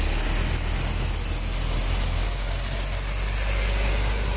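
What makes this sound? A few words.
truck engine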